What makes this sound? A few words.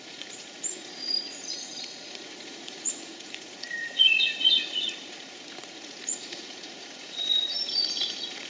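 hermit thrush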